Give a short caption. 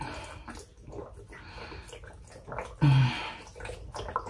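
A person gulping water from a plastic water bottle, drinking it down fast in repeated swallows with breaths between.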